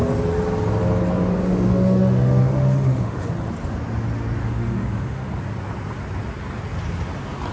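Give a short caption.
City street traffic.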